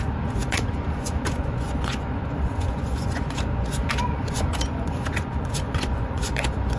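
A tarot deck being hand-shuffled without riffling: a steady run of soft, irregular card clicks and slides.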